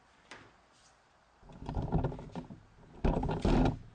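Plastic golf cart seat being lifted and flipped open: two loud bursts of scraping and knocking, the second ending in a low thump.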